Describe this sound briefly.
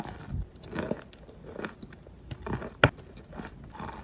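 Close-up biting and chewing of wet chalk paste: a steady run of crisp crunches and sharp clicks from the mouth.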